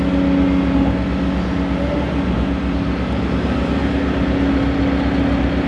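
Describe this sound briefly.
Volvo excavator's diesel engine and hydraulics running steadily as it digs and swings loads, heard from inside the operator's cab: a continuous hum with a pitched tone that shifts slightly now and then.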